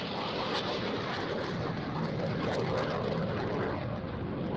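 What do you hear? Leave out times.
Belgian F-16 fighter jet flying past, its jet engine giving a loud, steady noise.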